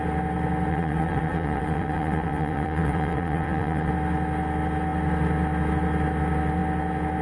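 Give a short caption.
Powered parachute's engine and propeller running steadily at cruise power, heard from close up on the airframe. The pitch holds constant throughout.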